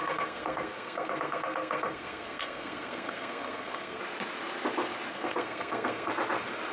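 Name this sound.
hammer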